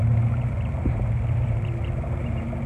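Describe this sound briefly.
A steady low machine hum, like a motor running at idle, with faint short high peeps from ducklings over it.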